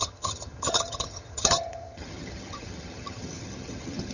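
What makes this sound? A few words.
camping stove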